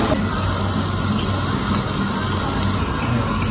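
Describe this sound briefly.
Steady restaurant dining-room background noise: an even hiss with a low ventilation hum and faint clatter, no distinct single event.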